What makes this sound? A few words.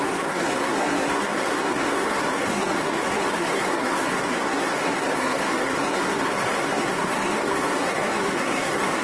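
surfacing machine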